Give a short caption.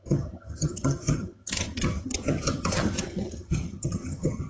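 Computer keyboard being typed on: a faint, irregular run of quick key clicks.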